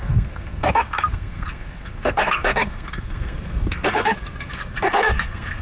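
A catfish held out of the water croaking in short rasping pulses, coming in four clusters of two to four pulses while it is handled.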